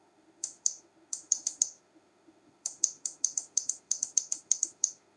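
Computer mouse button clicked repeatedly, sharp light clicks at first in pairs and small groups, then a quick run of about a dozen at roughly four a second, as a value is stepped up with an on-screen spinner arrow.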